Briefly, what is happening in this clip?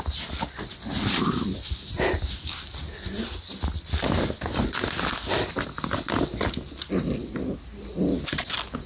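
Six-week-old golden retriever puppies playing: a few short, faint puppy growls and yips among rustling and light clicks as they tumble in the grass and nose around a wire crate.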